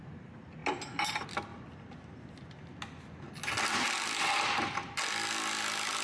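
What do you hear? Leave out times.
Hand wrenches clicking and clinking in short bursts as they turn the bolt of a bolt-type bushing press tool.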